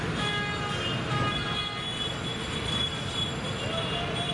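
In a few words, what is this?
bus station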